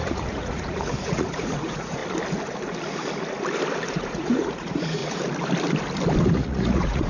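Shallow river running over a stony riffle: a steady rush of moving water, with a few soft low bumps in the second half.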